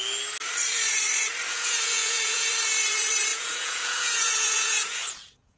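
Dremel rotary tool spinning up and grinding into the stainless steel handle of a balisong trainer, deepening the indents where the latch pin seats so the knife will lock. A high, steady whine with a rasping metal-grinding hiss, rising in pitch at the start and cutting off about four and a half seconds in.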